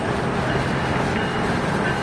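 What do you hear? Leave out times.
NJ Transit ALP-45DP locomotive and bilevel coaches rolling past with a steady rumble of wheels and machinery.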